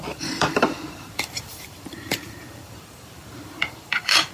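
Scattered light clicks and taps of a clear rubber stamp and an ink pad being handled on a wooden table, with one sharper click near the end.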